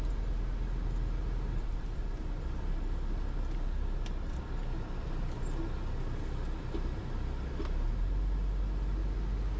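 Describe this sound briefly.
A vehicle travelling along a road: a steady low rumble of engine, tyres and wind, with a few faint clicks.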